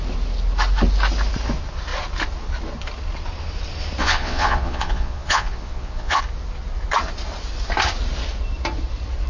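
A box of safety matches being handled and opened, with a few soft clicks and a rustle, then a match struck against the side of the box: several sharp scrapes about a second apart, the match lighting by the last of them. A steady low hum lies underneath.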